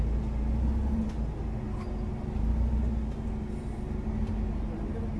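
Forklift engine running steadily with a low, even drone while it holds a load on its mast and jib boom, with a few light knocks.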